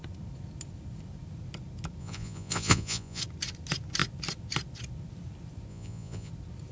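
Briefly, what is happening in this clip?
Small metal clicks and ticks of precision tools and screws being worked on a mirrorless camera body.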